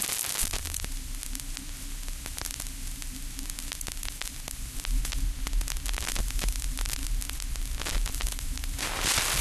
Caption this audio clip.
Vinyl Dust 12
crackle, dust, hiss, noise, static, turntable, vinyl